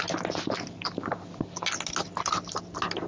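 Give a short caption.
A Shiba Inu crunching and chewing chicken feet close to the microphone: dense, irregular cracks and crunches of the bones, with no pause.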